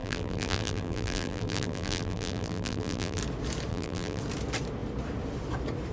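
Cardboard box flaps being folded and tucked shut by hand: a quick run of rustles, scrapes and small crackles over a steady low hum.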